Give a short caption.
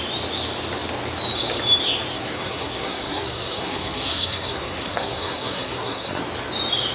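Small birds chirping in scattered bursts of short high notes over faint, steady outdoor background noise.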